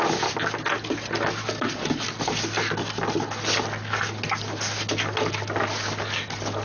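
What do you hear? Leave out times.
A French bulldog playing excitedly with a Greenies dental chew: many quick, irregular clicks and taps.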